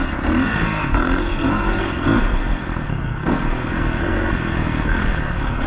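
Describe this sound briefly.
Motocross dirt bike engine running continuously, revving up and down with the throttle as the bike is ridden, heard from a camera on the rider's vest.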